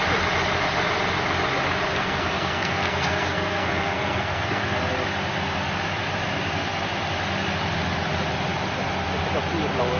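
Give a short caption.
Car engines running as a convoy of cars moves slowly along a wet road, with people's voices over them.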